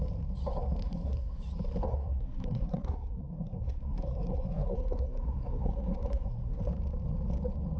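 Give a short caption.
Bicycle racing at speed: a steady, loud rumble of wind on the microphone with tyre noise, broken by a few short knocks.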